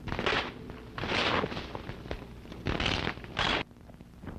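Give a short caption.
Scrub branches rustling and twigs snapping as a man pushes through dense brush, in about half a dozen separate short bursts with a few sharp snaps.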